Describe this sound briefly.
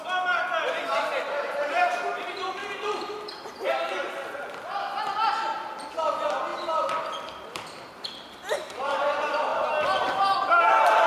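Voices shouting and calling in a large, echoing sports hall, with a few sharp thuds of a futsal ball being kicked and bouncing on the wooden court.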